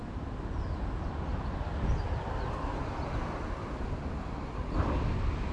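Steady outdoor ambience with a low rumble, like passing traffic or wind on the microphone, heard while walking along a city street.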